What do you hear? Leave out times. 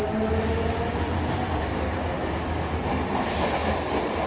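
Yokohama Municipal Subway 3000A-series train pulling out, its Mitsubishi GTO-VVVF inverter whining in several tones that climb in pitch in steps as it accelerates. A loud rumble of wheels and motors follows as the cars pass.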